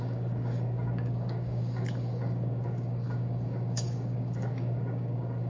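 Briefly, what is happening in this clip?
Close-up eating sounds of chicken feet being gnawed and sucked: soft wet squishes with scattered small clicks and smacks, over a steady low hum.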